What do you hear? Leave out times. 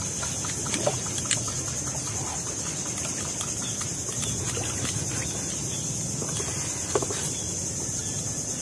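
A knife blade clicking and scraping against blood clam shells a few times as they are pried open, over a steady high-pitched insect chorus and a low steady rumble.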